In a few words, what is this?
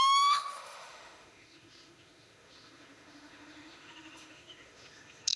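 owl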